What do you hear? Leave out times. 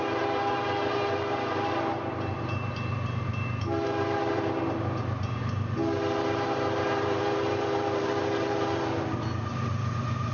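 Diesel freight locomotive horn sounding the grade-crossing signal, two long blasts, a short one and a long one, over the steady ringing of the crossing bell.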